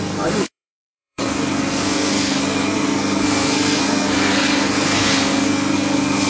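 A steady machine hum, made of a low drone and a faint high whine, with soft hiss swelling and fading over it. About half a second in it drops out completely for under a second at a cut in the recording, then resumes unchanged.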